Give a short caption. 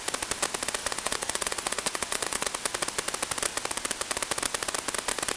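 Radio static from the analog 1.2 GHz FPV video link.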